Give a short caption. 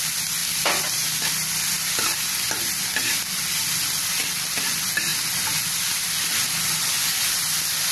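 Chopped vegetables sizzling as they are stir-fried in a pan, with a spatula scraping and clicking against the pan now and then.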